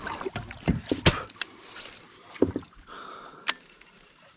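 Kayak paddle and gear knocking and clicking against a plastic kayak hull, with light water sounds, then a fast, faint ticking near the end.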